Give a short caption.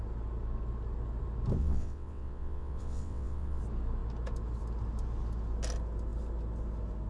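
Inside the cabin of a Mercedes A-Class A 180d diesel hatchback on the move.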